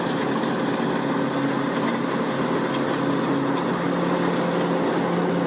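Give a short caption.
Massey Ferguson 7360 PL combine harvester running under load while harvesting on a slope: a steady drone of engine and threshing machinery.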